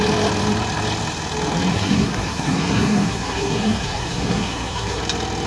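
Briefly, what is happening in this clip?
Massey Ferguson 360 tractor's diesel engine idling steadily, with cattle mooing several times over it.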